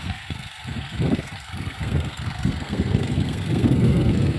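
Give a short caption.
Tractor's diesel engine running with a low, uneven chugging as it drives a front loader carrying bricks.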